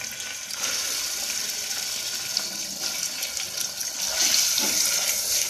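Onions frying in hot oil in an aluminium pressure cooker: a steady sizzling hiss that grows a little louder about four seconds in.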